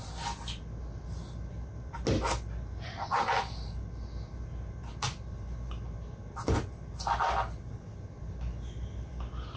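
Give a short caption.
Kitchen knife cutting through raw potatoes and knocking down onto a plastic cutting board: about seven separate chops at uneven intervals, some with a short scrape of the blade.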